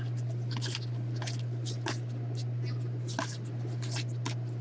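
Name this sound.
trading cards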